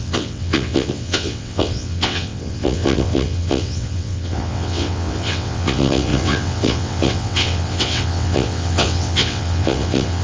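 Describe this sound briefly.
Fried rice sizzling in a wok while a metal spatula scrapes and strikes the pan in frequent, irregular clanks, over a steady low hum.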